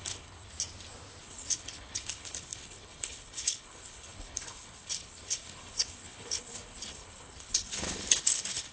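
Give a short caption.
Outdoor insects, likely crickets, trilling in a steady high-pitched drone, with scattered short chirps of small birds and a few sharp clicks at the feeder.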